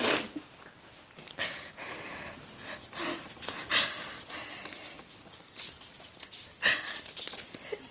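A few short, faint rustles of a folded paper note being handled and unfolded, in near silence.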